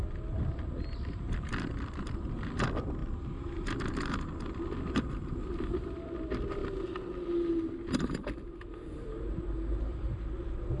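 A small vehicle engine running as it rolls slowly along, its hum rising and falling with speed, over a low rumble, with scattered sharp clicks and rattles.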